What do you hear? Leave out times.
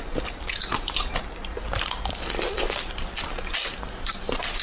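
Close-miked eating of soy-marinated raw prawns: wet chewing and sucking, with many small clicks and crackles as the shells are peeled and bitten.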